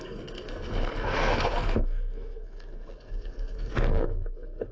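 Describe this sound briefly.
Underwater sound picked up through an action-camera housing on a speargun: water swirling and rustling over the housing as the diver shifts, with scattered sharp clicks and knocks.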